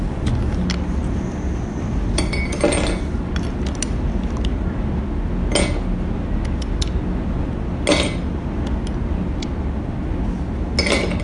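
A handful of short, sharp clinks of small hard objects, spaced a couple of seconds apart, over a low steady hum.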